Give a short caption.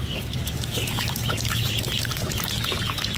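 A flock of goslings peeping continuously, many short high chirps overlapping, faint, over a low steady hum.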